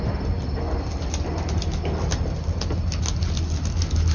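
Cat scratching its claws on a rolled-up sudare blind: a quick run of dry, crackly scratches of claws raking the slats, thickening from about a second in.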